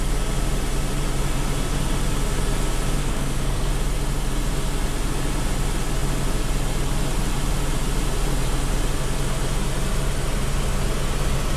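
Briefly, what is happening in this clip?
Eurocopter AS350 B2 Ecureuil helicopter in flight, heard from inside the cockpit.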